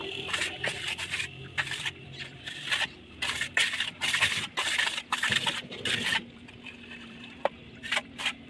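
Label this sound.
trowel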